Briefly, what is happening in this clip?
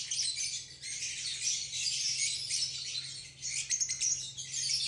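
A group of lovebirds chattering.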